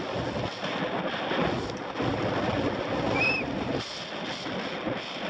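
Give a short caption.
Wind rushing over a helmet-mounted camera and a downhill mountain bike's tyres running over dry dirt and loose rock at speed, with the bike rattling over bumps.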